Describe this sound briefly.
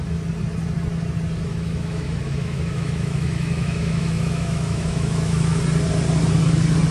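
A motor engine running with a steady low hum, growing gradually louder as it draws nearer.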